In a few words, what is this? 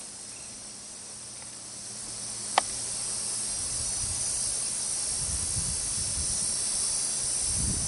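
insects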